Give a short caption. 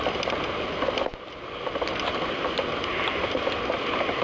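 Heavy thunderstorm rain: a steady wash of rain with many sharp, irregular ticks of drops striking window glass close to the microphone.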